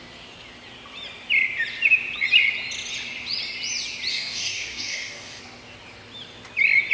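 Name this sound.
bird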